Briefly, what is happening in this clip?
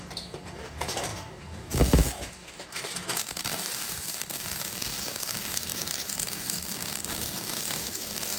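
Arc welding on a metal motorcycle silencer pipe.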